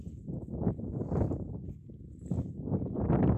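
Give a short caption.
Horses moving and grazing close to the microphone in a grassy pasture: irregular rustling and munching noises.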